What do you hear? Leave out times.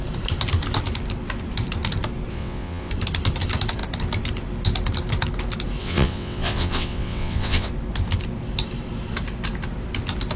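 Typing on a computer keyboard.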